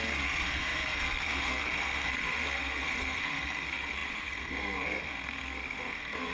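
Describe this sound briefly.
Off-road dirt bike engine running hard, its revs rising and falling over and over as it is ridden fast on a desert dirt trail, with wind rumble on the bike-mounted microphone.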